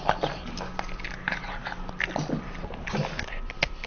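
An Italian greyhound eating and chewing close to the microphone: irregular wet smacks and clicks of its mouth and teeth.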